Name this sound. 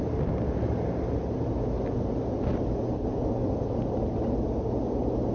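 steam train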